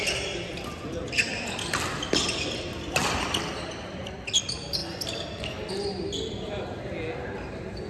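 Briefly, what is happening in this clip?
Badminton doubles rally: rackets hitting the shuttlecock in quick, irregular strikes, with players' footfalls on the court, echoing in a large sports hall.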